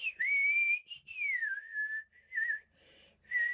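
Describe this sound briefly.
A person whistling.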